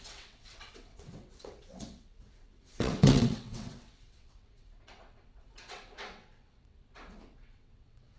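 Cardboard and plastic packaging being handled and pulled apart in short rustles and scrapes, with one loud cardboard thump about two and a half seconds in.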